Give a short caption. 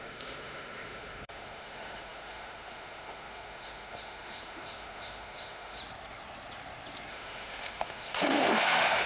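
Stream water running over steady faint high-pitched outdoor noise, with a few small ticks.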